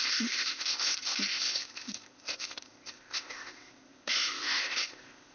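Plastic parts bags crinkling and small plastic building bricks clicking in clear plastic tubs as they are sorted by hand. The rustling fills the first two seconds, a few faint clicks follow, and a second burst of rustling comes about four seconds in.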